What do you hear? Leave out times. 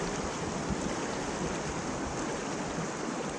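Steady rush of stream water flowing below a lake spillway.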